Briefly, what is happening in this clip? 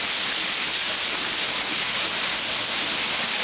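Heavy rain pouring steadily onto a flooded yard and its standing water, an even dense hiss.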